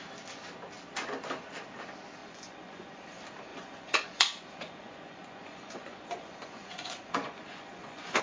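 Plastic clicks and knocks of a red plastic gas can and its spout being handled, with two sharp clicks close together about four seconds in as the loudest.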